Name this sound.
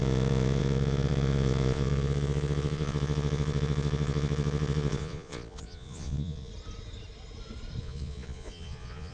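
motorcycle engine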